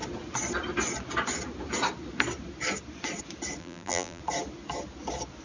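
Hand-held sharpening stick drawn back and forth along the edge of a curved spoon-carving gouge, honing the edge: quick short scrapes, about three a second.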